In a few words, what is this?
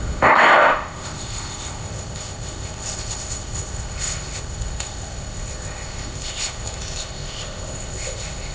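cookware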